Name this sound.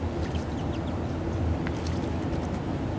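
stream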